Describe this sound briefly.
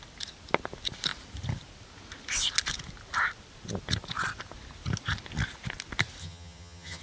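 Boston terrier biting and tearing at dry heather and brush: faint, irregular crunches, snaps and rustling of twigs.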